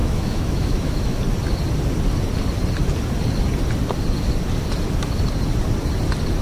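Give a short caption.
Insects chirping outdoors.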